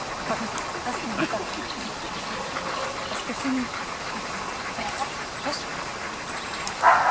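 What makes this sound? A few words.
ambience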